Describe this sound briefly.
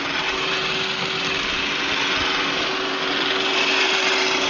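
Corded electric garden branch shredder running with a steady hum, grinding up small branches fed into its hopper.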